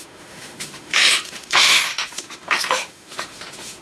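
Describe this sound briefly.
Cordless drill-driver driving confirmat screws into 18 mm chipboard panels in several short runs, its whine rising and falling as each screw goes in. Short knocks and clatter of the panels being handled come between the runs.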